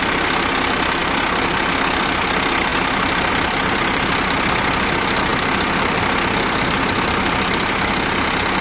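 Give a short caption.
Dump truck's diesel engine running steadily while its raised bed tips out a load of dirt.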